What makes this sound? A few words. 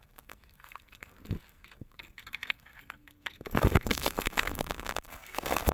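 crab bucket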